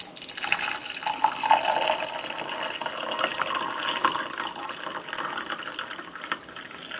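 Water poured in a thin stream into a glass mug, filling it over pieces of roasted balloon flower root to steep as tea. The sound is faint.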